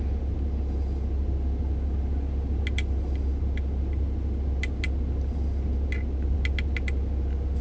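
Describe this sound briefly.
Knife blade scraping and tapping on a cutting board as charred skin is peeled off roasted chiles: a scatter of sharp clicks over a steady low rumble.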